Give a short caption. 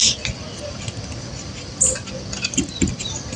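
A sheet of paper being folded by hand on a wooden tabletop: scattered light crinkles and taps.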